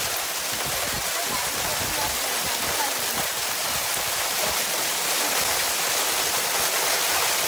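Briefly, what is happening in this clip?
Hail and rain pelting down hard, a loud dense hiss.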